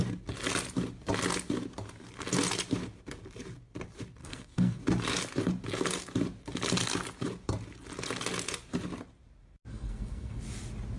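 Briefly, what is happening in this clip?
Hands kneading and squeezing slime, making quick irregular clicks and pops.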